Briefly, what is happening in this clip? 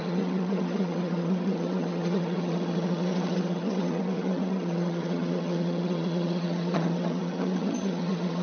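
Heavy diesel mining machinery, a hydraulic excavator loading coal into a dump truck, running with a steady low drone.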